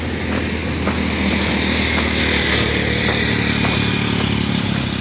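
A motor vehicle passing on the road, growing louder to a peak about one and a half to two and a half seconds in and then easing off. Footsteps on a gravel path tick along underneath, roughly once a second.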